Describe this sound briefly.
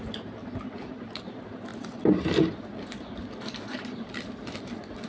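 Hand-eating sounds: fingers tearing puri and picking food off a wooden plate, with soft chewing and small scattered clicks over a steady low hum.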